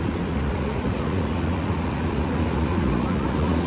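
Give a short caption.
Steady city road traffic from cars and motorbikes on a busy multi-lane road.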